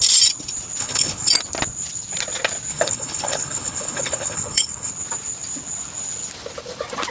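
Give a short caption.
Light metal clicks and clinks of hand tools and a steel bearing and pulley being handled while a grass chopper's knife-rotor shaft is fitted.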